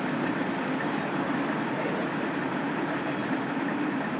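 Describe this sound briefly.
Onboard running sound of a KiHa 47 diesel railcar with its original DMF15HSA diesel engine: a steady running noise with a continuous high-pitched squeal over it.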